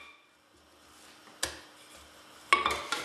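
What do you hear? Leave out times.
Wooden rolling pin knocking and clacking against the work surface while bread dough is rolled out.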